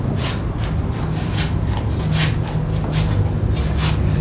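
A knife cutting and scraping through a sturgeon's tough, bony-plated skin as the carcass is skinned, in short rasping strokes, two or three a second and unevenly spaced.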